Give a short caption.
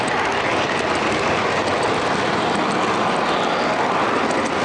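MTH model subway train running along its track: steady rolling noise of the wheels and motor.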